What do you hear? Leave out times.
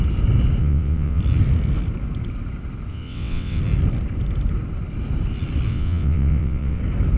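Wind buffeting the microphone on a moving boat over choppy water, a steady low rumble.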